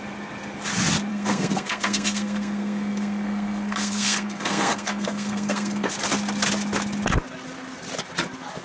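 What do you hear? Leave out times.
Large sheet of cardboard being worked on a concrete floor with a metal straightedge: irregular scrapes, rustles and taps over a steady low hum.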